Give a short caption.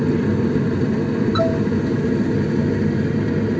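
Steady low hum of a car engine idling, heard from inside the cabin.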